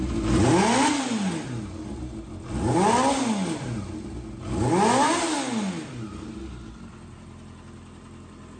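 Yamaha XJR400R's air-cooled inline-four blipped three times, about two seconds apart, through its Moriwaki aftermarket exhaust. Each rev rises and falls straight back, and after the third the engine settles to a steady idle.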